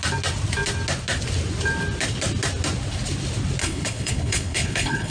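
A metal spoon tapping the back of a halved pomegranate, knocking the seeds out into a glass bowl: a quick, uneven run of sharp taps, about four a second, some with a short metallic ring.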